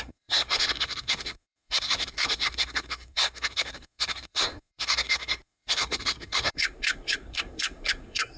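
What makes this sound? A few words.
duck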